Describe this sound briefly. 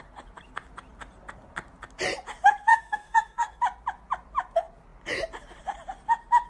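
A person laughing in several bouts of quick, rhythmic pulses, each bout starting sharply.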